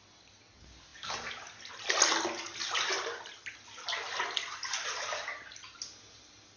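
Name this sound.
water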